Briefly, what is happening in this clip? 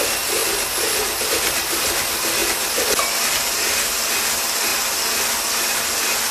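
Electric stick blender with a whisk attachment running steadily, whisking cream and condensed milk as lemon juice is poured in and the mixture thickens to a mousse-like cream.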